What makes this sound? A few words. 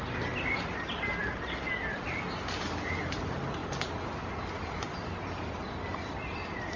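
bird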